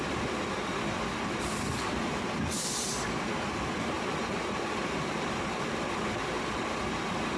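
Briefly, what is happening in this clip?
Steady low hum and hiss of a car cabin with the vehicle running.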